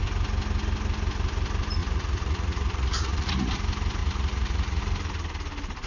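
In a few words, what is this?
tractor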